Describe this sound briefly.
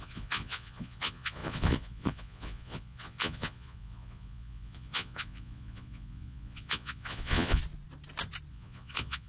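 Hand staple gun driving staples into a wooden door frame to fasten chicken wire: a long series of sharp snapping clicks at irregular intervals, some in quick pairs.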